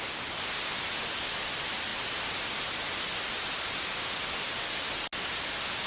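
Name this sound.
TV static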